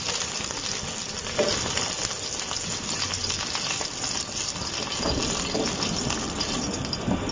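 Hot oil sizzling and crackling in a frying pan as fried okra is lifted out. Near the end, sliced onions go into the oil and the sizzling jumps louder.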